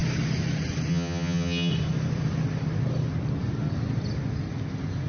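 Steady hum of road traffic, slowly fading, with a brief high chirp about one and a half seconds in.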